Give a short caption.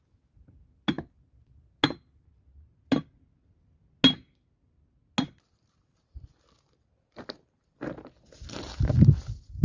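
Dry dead wood being worked.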